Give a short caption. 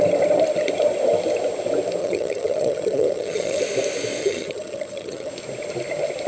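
Scuba diver breathing through a regulator underwater.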